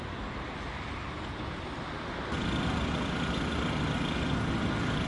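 Steady city street traffic noise, a low even rumble that steps up suddenly, louder and deeper, about two seconds in.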